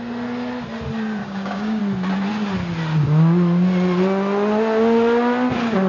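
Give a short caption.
Two Ford Fiesta rally car engines passing one after the other, revving hard with the pitch climbing and dropping sharply several times at lifts and gear changes.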